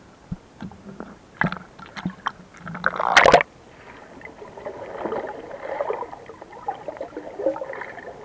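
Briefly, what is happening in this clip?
Muffled underwater gurgling and sloshing heard through a submerged camera, with scattered clicks and knocks.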